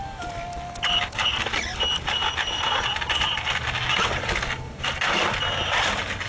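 An Axial Yeti RC rock racer crawling over logs and wooden timbers: its electric motor whines in short spurts on the throttle, over a busy run of clicks, knocks and scrapes from the drivetrain and the tyres on the wood.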